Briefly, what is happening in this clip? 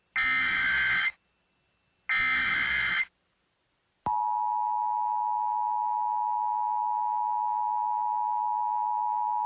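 Emergency Alert System tones.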